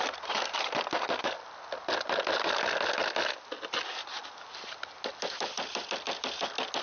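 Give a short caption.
Crunching and rustling handling noises and a quick run of ticks.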